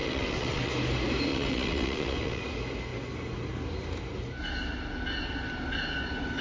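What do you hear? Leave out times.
GO Transit bilevel passenger coaches rolling past a platform with a steady low rumble.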